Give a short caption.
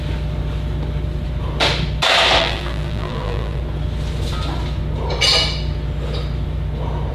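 Steady low hum with scattered, irregular light knocks and clicks.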